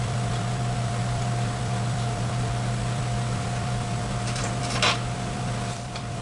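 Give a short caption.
Steady low electrical hum with a thin constant whine and hiss.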